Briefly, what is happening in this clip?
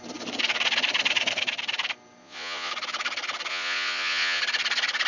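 Fine-tip Sharpie marker scratching across a stretched canvas in rapid hatching strokes, a dry rasping sound.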